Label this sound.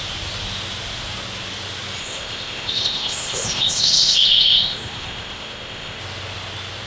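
bird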